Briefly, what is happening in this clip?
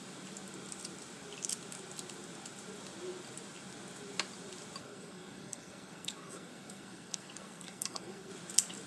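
Whole boiled crawfish being peeled by hand: scattered small wet cracks and squishes of shell.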